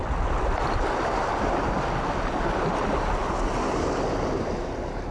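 Sea surf washing, with wind on the microphone: a steady, even rush.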